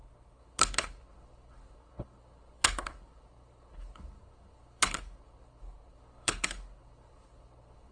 Sound effects > Objects / House appliances
OBJWrite-Blue Snowball Microphone, CU Pencil, Drop Nicholas Judy TDC
A pencil dropping.
drop, Blue-Snowball, Blue-brand, foley, pencil